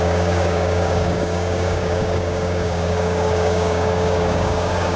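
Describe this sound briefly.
The Kubota V2203 2.2-litre diesel engine of a 1999 Bobcat 763 skid steer running steadily as the machine drives and turns, with a steady whine over the engine hum and slight dips in pitch now and then.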